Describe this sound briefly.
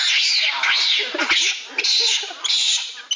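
Excited monkeys calling in a run of loud, high-pitched calls, one after another.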